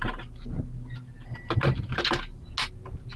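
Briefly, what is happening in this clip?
Handling of test leads: plastic mini hook clips snapping onto a power transistor's legs and wire ends pushed into a multimeter's transistor socket. A scattering of sharp clicks and small knocks, with faint rustling between, over a faint low hum.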